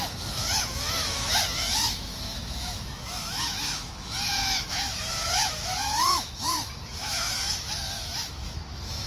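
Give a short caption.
FPV racing drone's motors whining in the air, the pitch swooping up and down again and again as the throttle changes, over a low rumble of wind on the microphone.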